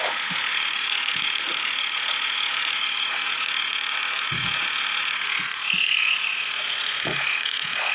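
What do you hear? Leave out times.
Electric horse clippers buzzing steadily while cutting through thick leg hair.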